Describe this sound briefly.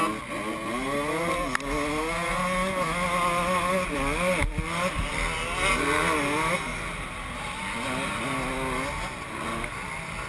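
Kawasaki KX125 two-stroke dirt bike engine with other motocross bikes running around it, first at a steady drone.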